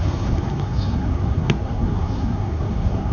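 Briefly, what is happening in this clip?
Outdoor background noise.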